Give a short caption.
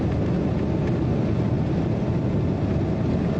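Steady jet engine noise and rumble heard inside an airliner cabin while the plane taxis on the ground, with a faint steady whine over it.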